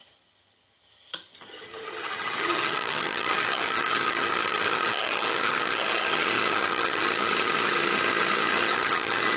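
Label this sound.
drilling machine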